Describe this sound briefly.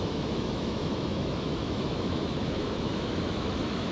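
Rushing river water running high, a loud steady noise.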